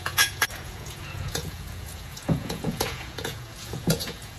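A metal spoon clinks against a glass bowl as an ingredient is scraped out, then a metal ladle scrapes and taps around a wok, with irregular clicks over a faint sizzle of frying.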